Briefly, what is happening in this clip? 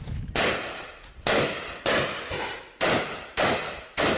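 Benelli M2 semi-automatic shotgun firing buckshot: seven loud shots.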